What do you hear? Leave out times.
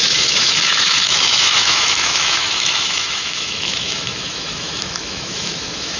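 Chopped onions hitting hot oil in a pan over a wood fire and sizzling.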